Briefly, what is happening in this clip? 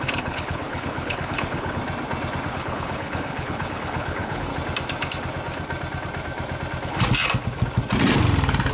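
Yamaha SR single-cylinder four-stroke motorcycle engine idling steadily.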